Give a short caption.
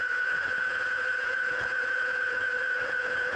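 RC model boat's motor whining at speed over a steady rush of water and wind.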